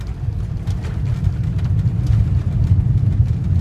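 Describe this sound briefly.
Airbus A380 landing and rolling out on the runway, heard from inside the passenger cabin.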